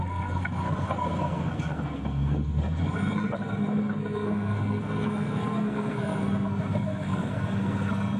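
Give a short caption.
Caterpillar D6R XL crawler bulldozer's diesel engine running hard under load as it pushes earth, with the clatter of its steel tracks.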